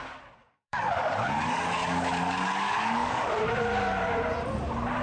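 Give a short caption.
BMW E30 drifting: its tyres squeal and scrub as the engine revs rise and fall through the slides.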